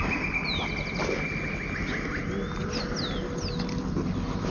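Birds calling: a rapid trill of short chirps in the first half and several brief descending whistles, with one sharp click near the end.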